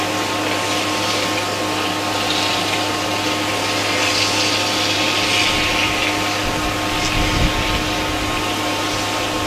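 Steady mechanical hum made of several steady tones, with a hiss that swells in the middle and a few low thumps about seven seconds in.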